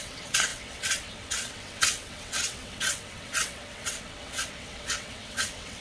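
Pepper shaker shaken over a bowl of refried beans to season them: about thirteen quick, even rattling hisses, roughly two a second.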